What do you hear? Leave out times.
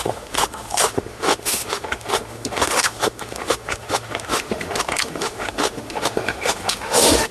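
Close eating sounds: a spoon scraping a container and crunchy bites and chewing of rice in ice water with green chili peppers and young radish kimchi, in frequent irregular clicks and crunches.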